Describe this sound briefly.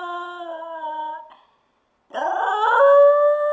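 Jack Russell terrier howling from being left home alone.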